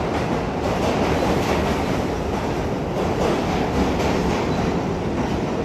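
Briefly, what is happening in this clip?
R46 subway train pulling into an underground station and slowing to a stop.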